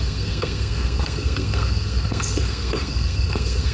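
A steady high-pitched insect chorus, with footsteps on dry leaf litter about once a second.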